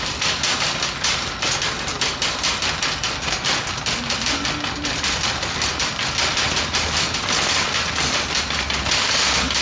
Rue Verheyden, Gare de l'Ouest, Molenbeek-Saint-Jean, Bruxelles - Weststation/Rue Verheyden-Trolley-Beat
Exploration of the street surface by walking around with a trolley, found in Rue Verheyden, near Weststation/Brussels
15 October 2016, 15:00